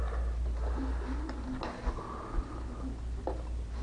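Handling of a Spektrum NX radio transmitter held in both hands, with two sharp clicks, one nearly two seconds in and one about three and a half seconds in, over a steady low hum.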